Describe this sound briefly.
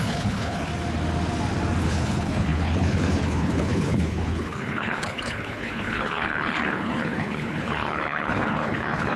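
Propeller-driven light aircraft engine running steadily.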